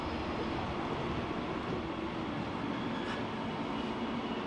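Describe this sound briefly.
Double-deck electric train running on the rails: a steady rumble.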